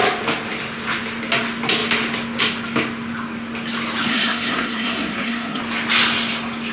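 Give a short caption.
Wet string mop worked up and down in a mop bucket of water.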